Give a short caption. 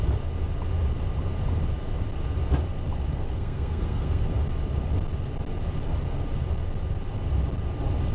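Airbus A320 cockpit noise while taxiing: a loud, steady low rumble from the idling jet engines and cockpit airflow, with a thin steady whine over it.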